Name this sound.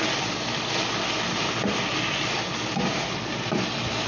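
frying pan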